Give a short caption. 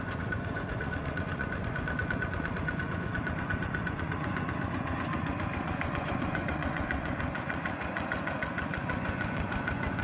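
Kubota RT120 walking tractor's single-cylinder diesel engine chugging steadily under load as it hauls a trailer of rice sacks through mud.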